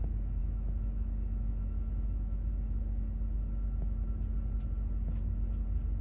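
Cabin noise inside a Bombardier CRJ-700 taxiing: a steady low rumble from its rear-mounted GE CF34 turbofans at taxi power, with a steady hum and a few faint ticks.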